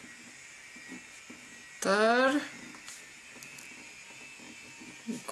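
A woman's voice in two short murmurs without words, each rising in pitch, about one and a half seconds in and again near the end. In between, a ballpoint pen scratches faintly on paper.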